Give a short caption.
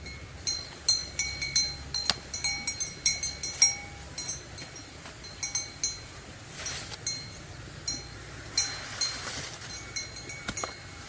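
Dry corn husks crackling and tearing as ears of corn are peeled by hand, in a string of short sharp crackles. A small bell-like clink sounds again and again at the same pitches.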